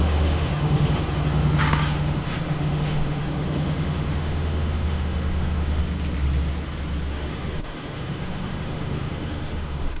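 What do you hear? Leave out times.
Ford F-150 pickup's engine running as the truck creeps out at low speed.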